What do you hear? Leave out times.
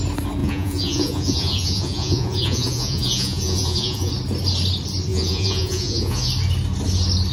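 Birds chirping continually in quick short notes, with low wavering cooing calls underneath and a steady low hum.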